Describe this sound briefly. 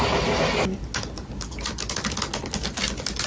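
Typing on a MacBook Pro laptop keyboard: quick, irregular key clicks.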